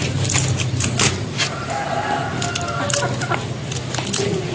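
Chickens clucking, with short drawn-out calls about one and a half seconds in, over scattered small clicks and rustles.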